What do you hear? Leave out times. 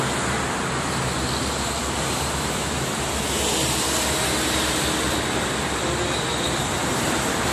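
Steady roar of dense highway traffic, with cars, trucks and buses passing at speed on a multi-lane toll road.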